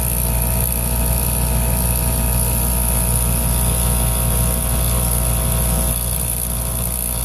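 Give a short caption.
Copeland scroll compressor of an old heat pump outdoor unit running rough, a steady low hum with a regular pulsing.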